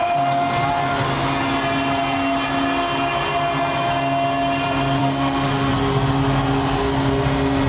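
A steady sound-design drone: several held low and middle tones over an even rushing haze, unchanging throughout.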